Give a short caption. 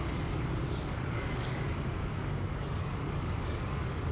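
A fast up-and-down warbling siren from a military police escort sounds over steady road traffic.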